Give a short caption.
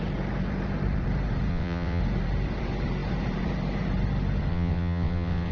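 Boat engine running steadily at cruising speed, a low, even drone under a broad rushing noise.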